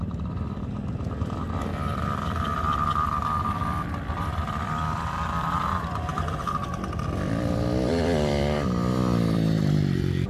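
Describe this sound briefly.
ATV and small youth dirt bike engines revving.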